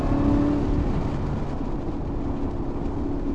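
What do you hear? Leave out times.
A car's engine at racing speed on track, its note climbing as it accelerates and dropping back as it slows, over steady road and wind noise.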